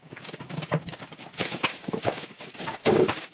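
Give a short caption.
Unboxing noise: cardboard scraping and rustling with irregular knocks as a folded walking-pad treadmill is pulled out of its box.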